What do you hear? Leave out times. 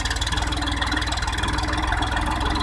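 New Holland 3630 tractor's three-cylinder diesel engine running under load as it crawls over loose dirt, with a steady high whine that comes and goes.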